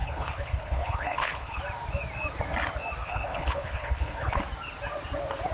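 A water buffalo tearing grass as it grazes: five faint, crisp rips about a second to a second and a half apart.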